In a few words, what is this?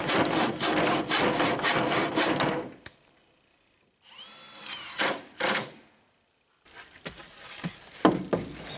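hand saw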